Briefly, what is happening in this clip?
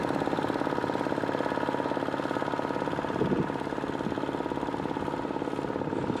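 Kubota ZT155 single-cylinder diesel engine of a walking tractor running steadily under tilling load, with a rapid, even firing beat.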